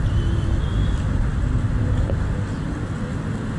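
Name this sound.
self-balancing scooter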